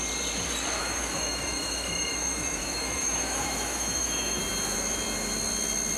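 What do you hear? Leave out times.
A CNC gantry milling machine drilling S355 steel with a 20 mm indexable-insert drill at 1900 rpm under flood coolant: a steady hiss of cutting and spraying coolant with high, steady whining tones.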